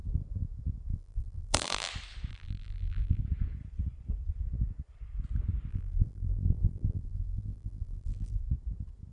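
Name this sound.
rifle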